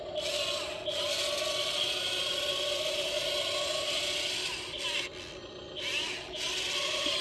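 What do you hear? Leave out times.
Small electric motors and gearboxes of radio-controlled model construction vehicles whining steadily.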